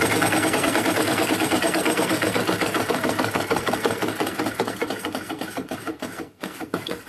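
Hu SH-02 flame licker (vacuum) engine running with a fast, rhythmic clatter of strokes. It slows from about three and a half seconds in, the strokes spacing out, and dies away near the end.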